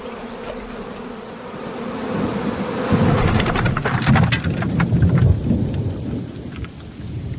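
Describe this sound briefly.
A steady buzzing hum with scattered clicks.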